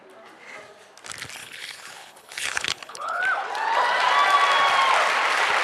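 Thin plastic water bottle crinkling as it is squeezed empty, then a studio audience cheering and whooping, swelling from about three seconds in and holding loud.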